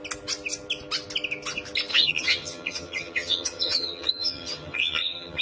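Pied fantail (sikatan kipas) singing: a quick string of short, sharp high notes, several sliding downward, over a faint steady hum.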